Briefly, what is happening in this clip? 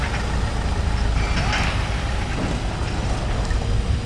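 Heavy diesel truck with a lowbed trailer running and manoeuvring at low speed, a steady low engine rumble.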